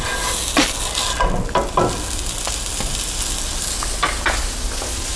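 Butter sizzling under a grilled cheese sandwich in a nonstick frying pan, a steady hiss. A wooden spatula knocks and scrapes against the pan several times, loudest just at the start as the sandwich is turned over.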